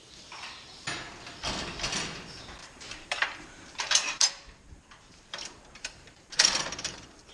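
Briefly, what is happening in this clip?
Irregular metal clanks and rattles of a cattle feed barrier's self-locking headlocks as the lever mechanism is worked.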